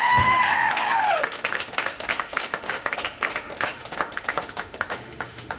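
A small group of teammates clapping and cheering, opening with one woman's long whoop of about a second and a half; the claps then thin out and fade over the next few seconds.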